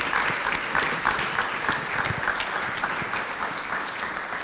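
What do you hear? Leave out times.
Audience applauding, starting just after the letter ends, holding steady.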